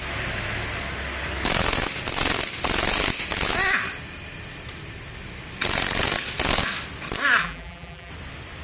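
Pneumatic impact wrench hammering on the cylinder head bolts of a Toyota Corolla AE112 1.8 engine, loosening them in two bursts of about two seconds each.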